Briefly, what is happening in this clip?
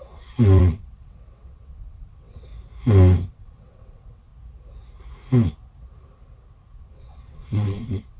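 A person snoring in sleep.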